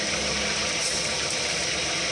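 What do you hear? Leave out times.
Flour-battered gurami fish pieces deep-frying in hot oil in a wok: a steady sizzle.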